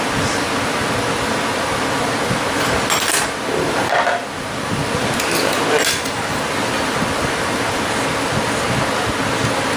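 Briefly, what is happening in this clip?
Kevlar composite fuel tank shells and tools being handled on a workbench: light knocks and clatter come now and then.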